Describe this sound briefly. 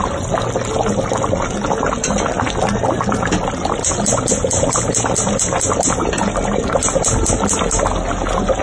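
A meat stew bubbling at a steady boil in a steel pot on a gas stove, with liquid sloshing as broth is ladled out and the meat is stirred.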